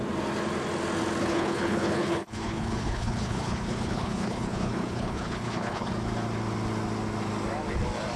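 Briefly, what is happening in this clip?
Vehicle engine running at a steady low drone with road noise, and voices murmuring in the background.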